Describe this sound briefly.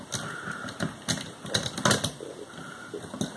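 Magnetic-tip screwdriver unscrewing the hex standoff posts that hold a mini PC's motherboard: irregular light metallic clicks and scrapes as the bit turns and slips in the posts.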